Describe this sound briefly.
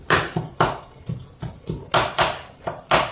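Wooden spatula stirring and scraping a masala in a nonstick frying pan.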